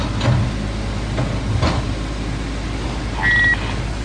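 A motor engine running steadily, a low drone with a few knocks, and a short high-pitched tone about three and a half seconds in and again briefly near the end.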